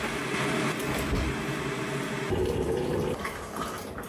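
Hot water poured from a kettle into a mug, a steady splashing fill, with a single low knock about a second in.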